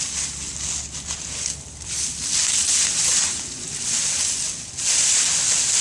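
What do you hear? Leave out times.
Dry fallen leaves rustling and crunching in irregular bursts as a dog pushes through them with its nose and feet.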